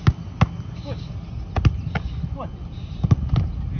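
Football being struck and caught in a goalkeeping drill: a run of sharp thuds of boot on ball and ball on gloves, about seven in four seconds, the loudest one near the start.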